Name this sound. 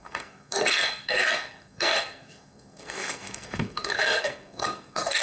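mortar and pestle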